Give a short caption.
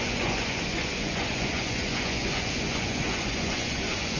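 Steady mechanical din of paper die-cutting machines running on a factory floor, an even hiss-like noise with no distinct strokes standing out.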